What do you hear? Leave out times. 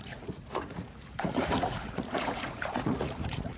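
Water slapping and splashing beside a small boat, with wind on the microphone.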